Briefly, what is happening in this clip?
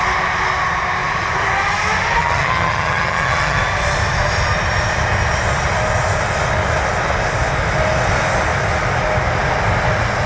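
A Boeing 787-8's GE GEnx-1B64 turbofans spooling up to takeoff thrust.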